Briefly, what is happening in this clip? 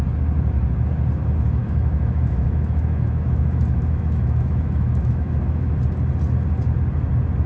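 Train running with a steady low rumble.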